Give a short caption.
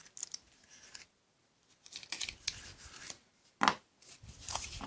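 Handling and unwrapping a Kinder Surprise toy: a few small clicks of the yellow plastic capsule being opened.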